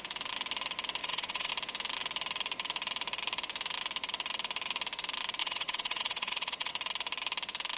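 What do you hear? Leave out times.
A steady, even buzzing drone, strongest in the upper middle range.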